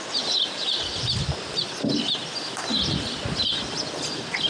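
Small bird chirping repeatedly in short high chirps, often in pairs, a couple of times a second, with a few soft low thumps in the first half.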